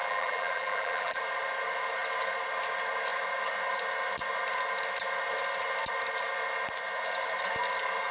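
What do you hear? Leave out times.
Scattered sharp clicks and small scratches of rusty barbed wire being handled and worked with pliers, over a steady hum of several held tones.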